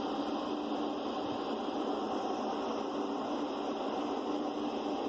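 Steady drone of a ship's engines and machinery, with a constant hum over an even rushing noise.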